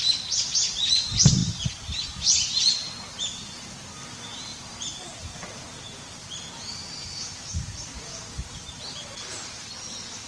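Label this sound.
bird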